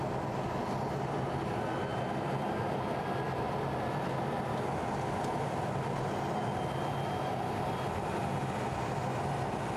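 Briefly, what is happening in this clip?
Electric drivetrain of an EV-converted Porsche 911 under acceleration, heard from inside the cabin.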